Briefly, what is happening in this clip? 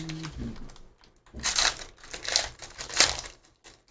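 Foil wrapper of a Panini Donruss basketball hobby pack crinkling and tearing as it is ripped open by hand, in several bursts of crackle with short pauses between.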